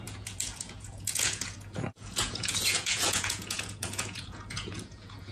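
Boiled lobster shells being cracked and picked apart by hand, with irregular small crackling clicks and crunches, along with eating sounds.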